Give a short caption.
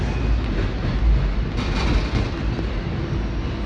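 Toronto subway train running through a tunnel, heard from inside the car: a loud, steady rumble of wheels on the rails.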